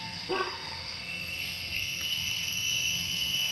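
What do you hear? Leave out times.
Steady high trilling of night insects, a continuous shrill tone with short breaks over a constant higher hiss.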